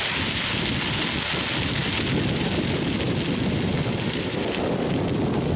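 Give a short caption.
Strong wind buffeting the microphone in irregular gusts, over the dense steady hiss of a wildfire burning through dry field vegetation.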